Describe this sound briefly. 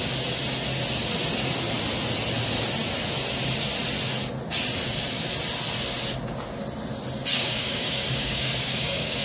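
Compressed-air paint spray gun spraying clear coat in a steady hiss.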